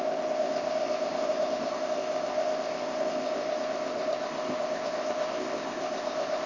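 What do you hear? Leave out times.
Haas CNC vertical mill running, its spindle turning at 1,000 RPM while the axis feeds slowly at 12 inches per minute: a steady, slightly warbling whine.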